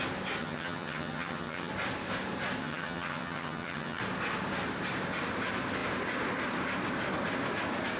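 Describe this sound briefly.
Steam locomotive working hard as it approaches.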